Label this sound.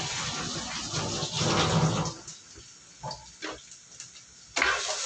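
water tap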